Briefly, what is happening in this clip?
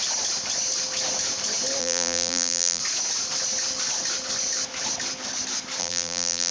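Rapier power loom fitted with a lappet attachment running at weaving speed: a loud, continuous rapid clatter with a hissy edge and a faint steady hum underneath.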